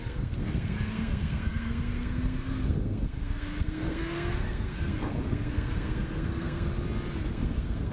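A 2001 Yamaha FZ1's 1000cc inline-four engine accelerating through the gears. Its note rises steadily, drops at an upshift about two and a half seconds in, rises again and drops at a second upshift about four and a half seconds in. Wind rumble on the microphone runs underneath.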